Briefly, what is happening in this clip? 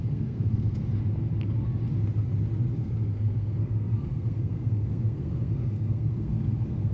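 Steady low rumble of an airliner's engines and rushing air, heard from inside the passenger cabin during the descent to landing.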